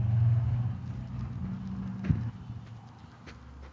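Low engine hum of a passing motor vehicle, swelling to its loudest about half a second in and then fading away. A single sharp click sounds a little past two seconds in.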